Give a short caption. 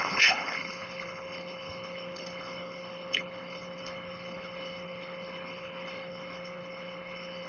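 Pot of papaitan (beef offal soup) boiling with a steady bubbling hiss.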